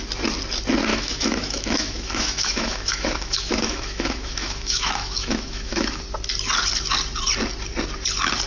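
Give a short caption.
Close-up crunching and chewing of powdery freezer frost ice in the mouth: irregular crisp crackles and squeaky crunches with each bite, all the way through.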